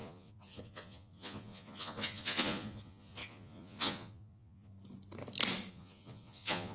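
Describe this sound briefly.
Packing tape on a cardboard shipping box being slit and torn in a series of separate rips and scrapes, with a few sharp knocks.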